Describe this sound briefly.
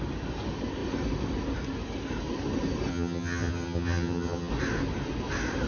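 Empty coal train of steel hopper cars rolling past at track speed.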